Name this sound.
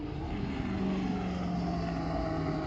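race car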